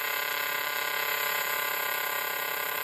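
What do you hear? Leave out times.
AC TIG welding arc on aluminium, using the welder's high-frequency setting.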